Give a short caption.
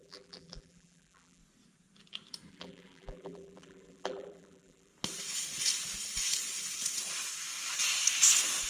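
Air hissing out through the valve of a Muck Truck power barrow's pneumatic tyre as it is partly deflated. After a few small clicks of handling the valve.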